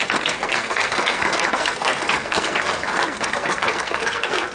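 Audience applauding with steady clapping that thins out near the end.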